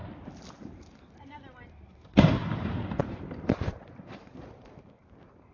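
Fireworks going off: a loud bang about two seconds in, followed by several sharp cracks over the next second and a half.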